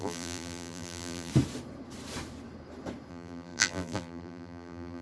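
A few separate knocks and clunks of things being handled in a refrigerator's upper freezer compartment, the loudest a dull clunk about one and a half seconds in and a sharper knock near the end. A soft hiss runs through the first two seconds.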